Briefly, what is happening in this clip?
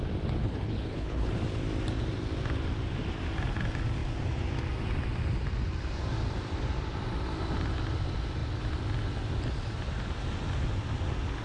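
Steady rumble of a vehicle driving through wet city traffic, with engine hum and wind buffeting the microphone.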